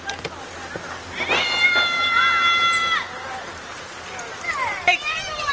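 A single high-pitched, drawn-out cry lasting nearly two seconds, held at one steady pitch, starting about one and a half seconds in; short bits of voice follow near the end.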